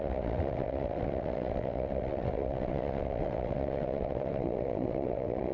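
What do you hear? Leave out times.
Motorcycle running along at speed, heard from an onboard camera: a steady dense rush of engine and wind noise, with the low engine note shifting a few times.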